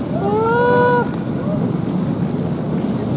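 A young macaque's whining cry: one long arched call of about a second near the start, with a few short squeaks around it, then only a steady background hiss.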